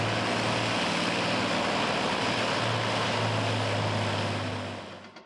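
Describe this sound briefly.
The Allison V-1710 V12 of a restored Ilyushin IL-2 Sturmovik, an engine taken from a P-38, running on the ground at a steady low power setting. Its note shifts slightly a few times.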